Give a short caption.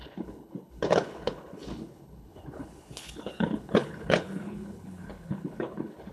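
Fireworks and firecrackers going off all around, heard from inside a car: a long, irregular run of pops and bangs, with a few louder bangs among them.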